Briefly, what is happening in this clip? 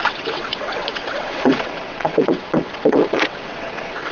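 Ocean Kayak Prowler 13 sit-on-top fishing kayak riding at anchor, with a faint steady hiss of water and air.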